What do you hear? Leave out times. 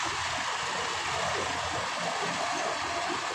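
Kubota DC-105X combine harvester running while it cuts rice, its engine and threshing machinery making a steady rushing noise.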